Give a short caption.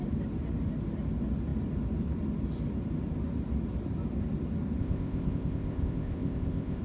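Steady low hum inside the cabin of a Boeing 737-700 standing at the gate, with no change in pitch or level.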